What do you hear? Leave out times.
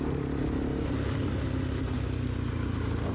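Motorcycle engine running at fairly steady revs while riding a rough dirt track, with scattered rattles and knocks from the bike over the uneven ground.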